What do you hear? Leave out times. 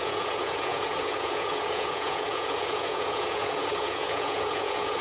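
Small bench metal lathe running at a steady speed, its motor and gearing giving a constant hum and whine.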